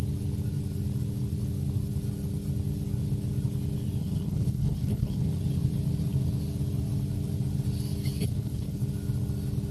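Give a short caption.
Xiamen King Long electric low-floor midibus heard from inside its cabin while it stands still: a steady low rumbling hum with a few steady tones over it, without change.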